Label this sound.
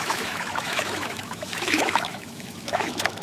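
wading water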